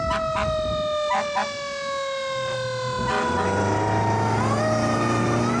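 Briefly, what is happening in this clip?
Fire engine siren slowly winding down in one long falling wail.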